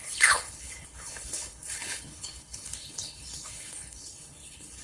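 A baby monkey gives one short squeak about half a second in, followed by faint rustling and soft clicks.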